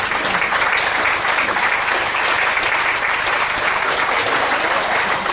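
Audience of several dozen people applauding steadily, many hands clapping at once.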